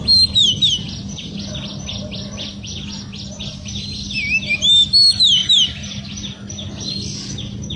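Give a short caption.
Oriental magpie-robins calling.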